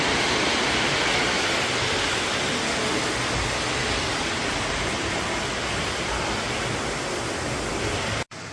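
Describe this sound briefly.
Model freight train running on a layout's track.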